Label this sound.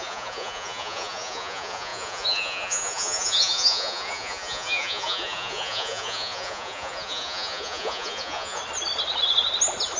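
birdsong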